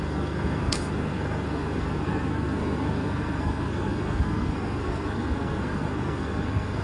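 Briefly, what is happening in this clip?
Steady low hum and hiss of kitchen room noise.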